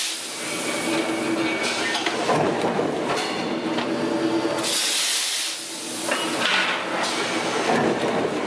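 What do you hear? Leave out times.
Automated hot-forging press line for bevel gears cycling.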